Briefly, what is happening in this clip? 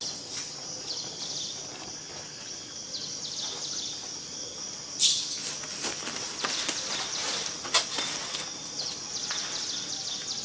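Outdoor ambience: a steady high insect drone with a few rustles and knocks scattered through.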